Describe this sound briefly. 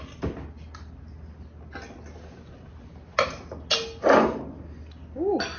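Metal serving utensils clinking and knocking against a cast iron Dutch oven and plates as food is dished out.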